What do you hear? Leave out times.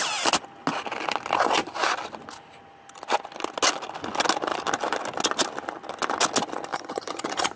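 Hard plastic and steel parts of a 3D-printed model excavator bucket being handled and fitted: irregular sharp clicks, taps and scraping as thin steel pins are pushed through the hinge holes.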